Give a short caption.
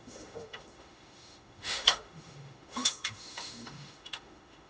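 A 5 mm Allen key and a socket tool clicking against a fender bolt and its nut as the bolt is spun in and tightened: scattered light ticks of metal on metal.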